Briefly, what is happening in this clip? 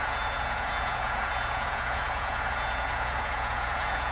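Model freight train rolling past on the track, a steady whir and rumble of its wheels on the rails over a low hum.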